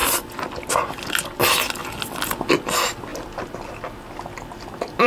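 Close-up mouth sounds of a person biting into and chewing a mouthful of lightly blanched Japanese spiny lobster meat: irregular wet smacks and clicks. Near the end comes a long hummed 'mmm' of approval.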